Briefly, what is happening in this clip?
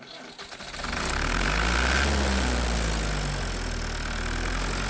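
A motor running with a deep, steady hum whose pitch wavers slowly up and down.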